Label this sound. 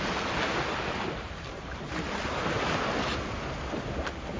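wind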